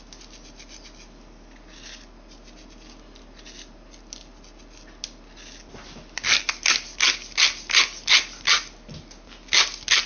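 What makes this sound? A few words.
pepper mill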